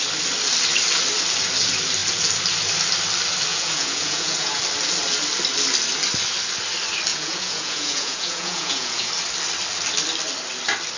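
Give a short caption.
Marinated chicken 65 pieces deep-frying in hot oil in an aluminium kadai: a loud, steady sizzle that starts suddenly as the first pieces drop into the oil.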